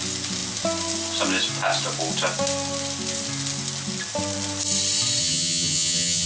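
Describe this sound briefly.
Strips of Parma ham sizzling as they fry in a frying pan, being crisped, with scattered scrapes and taps of stirring.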